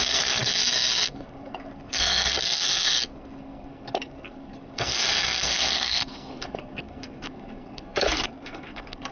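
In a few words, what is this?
arc welder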